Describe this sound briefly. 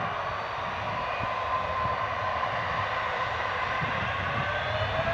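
Boeing 777-200's GE90-94B turbofan engines running and spooling up for takeoff.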